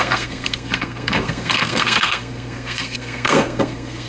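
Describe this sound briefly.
Irregular clicks and clatters of a wood-burning kit being handled: the hard plastic case, its loose brass tips and the wood-burning pen knocking about.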